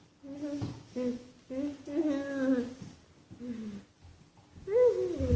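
A young girl humming in short wordless phrases with closed lips, each a second or less, with brief pauses between them. The pitch slides up and down, and the last phrase near the end swoops down.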